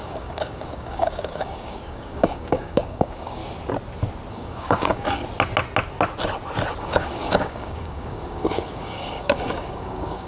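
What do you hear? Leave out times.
Kitchen knife chopping red and green bell peppers on a wooden cutting board: quick clusters of sharp knocks of the blade on the board with the crunch of the pepper flesh, in bursts separated by pauses.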